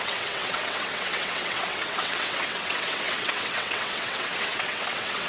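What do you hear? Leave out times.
Monsoon rain falling steadily onto a wet terrace: an even hiss of rain with many scattered sharper drop splashes.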